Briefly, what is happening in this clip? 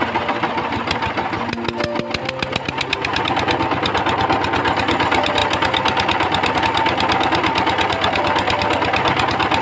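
VST Shakti power tiller's single-cylinder diesel engine running steadily with a rapid, even chug of firing strokes.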